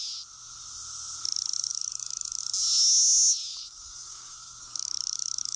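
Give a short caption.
Brood X periodical cicadas calling.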